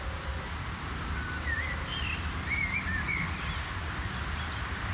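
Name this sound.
steam locomotive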